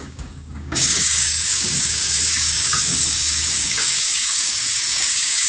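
Bathroom sink tap running, water pouring over a sponge held under it to rinse it. The tap is turned on about half a second in and shut off near the end, with a few faint handling sounds before it opens.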